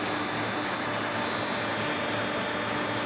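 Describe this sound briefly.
Hydraulic power unit of a plastic bottle-cap moulding machine running steadily: the electric motor and hydraulic pump hum.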